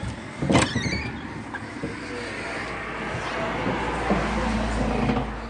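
A glass-paned wooden shop door being opened: a sharp clack about a second in with a brief squeak after it, then low rumbling handling noise, and another sharp knock just before the end.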